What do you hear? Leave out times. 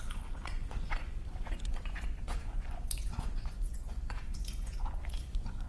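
Close-miked chewing and mouth sounds of someone eating soft chicken pad thai rice noodles, full of small wet clicks.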